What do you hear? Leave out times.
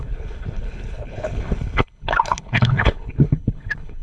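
Underwater sound picked up by a diver's camera.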